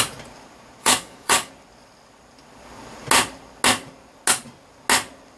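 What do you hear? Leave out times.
Hand hammer striking a steel punch set in a hole of an old electric fan motor, to drive a part out the other side. Eight sharp metallic blows come at uneven intervals.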